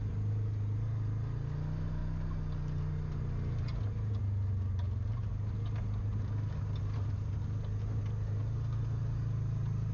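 Side-by-side utility vehicle's engine running as it drives through tall grass, heard from inside the enclosed cab. The engine note rises in pitch a second or two in, drops back a little before halfway and then holds steady, with scattered light knocks and rattles.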